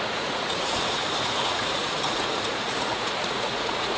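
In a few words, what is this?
stream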